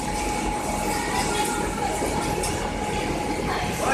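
Steady machinery din of a garment factory cutting floor, with a faint steady whine through most of it.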